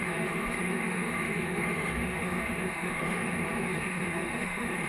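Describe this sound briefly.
Case IH tractor engine running steadily while pulling a field cultivator, heard from inside the cab as an even drone.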